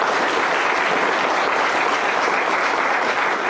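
Audience applauding: dense, steady clapping that thins to scattered claps near the end.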